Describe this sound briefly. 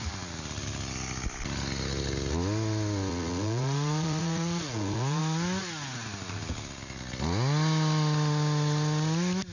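Echo CS-271T top-handle chainsaw's small two-stroke engine revved up to cut and dropped back to idle, over and over, about a dozen times, as it bucks small limbs into short pieces.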